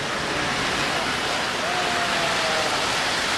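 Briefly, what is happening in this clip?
Steady rushing rumble of O-gauge model trains rolling over three-rail track.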